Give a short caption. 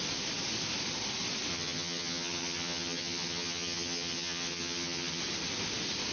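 Fountain-type floating pump aerator running, its spray of water falling back and splashing in a steady, loud rush.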